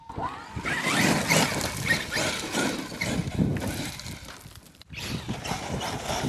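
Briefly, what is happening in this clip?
Traxxas X-Maxx electric RC monster truck driving hard on dirt: the motor and drivetrain whine rises and falls with the throttle over the crunch of tyres on dirt.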